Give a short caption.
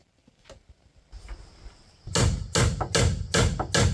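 Hammer striking repeatedly, driving nails into a wooden railing post and rail.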